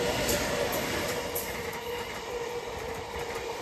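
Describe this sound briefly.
Diesel-hauled passenger train passing close at high speed.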